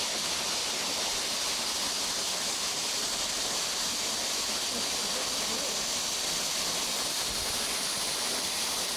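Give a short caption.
Waterfall's steady rush of falling water, a tall thin fall over a cliff face, an even hiss without changes.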